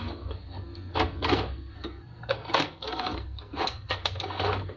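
Portable sewing machine's needle and rotary hook mechanism clicking irregularly as it is cycled to check how the needle meets the hook, over a low steady hum.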